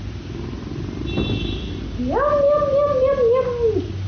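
A domestic cat meowing: one long, drawn-out meow that rises, holds and drops away, with a faint click shortly before it.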